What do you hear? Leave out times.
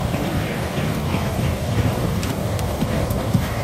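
A horse's hooves cantering on sand arena footing.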